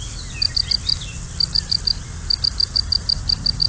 Prairie sèche, stridulations des grillons, sauterelles, criquets, bruits de la circulaton sur la RD991. Quelques oiseaux.